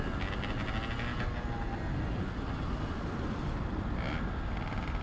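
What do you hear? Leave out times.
Yamaha RX King's two-stroke single running at road speed, its engine mixed with heavy wind noise on the microphone.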